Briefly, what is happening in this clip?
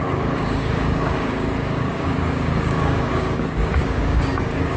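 A steady low mechanical hum, like a motor running, with scattered light taps of a knife cutting aloe vera gel into cubes on a board.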